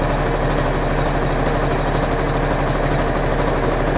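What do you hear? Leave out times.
Juki domestic sewing machine stitching elastic onto a bra band.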